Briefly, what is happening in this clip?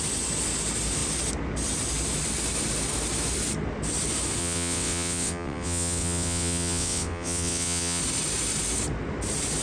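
Gravity-feed airbrush spraying paint.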